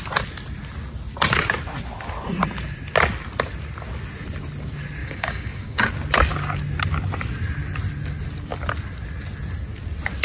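Goats butting heads in play, their horns clacking together in several sharp knocks at irregular intervals, the loudest about six seconds in.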